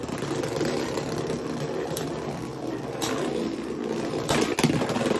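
Two Beyblade X spinning tops whirring and scraping steadily as they travel around a plastic battle stadium. A few sharp clacks of impact come about two, three and four and a half seconds in.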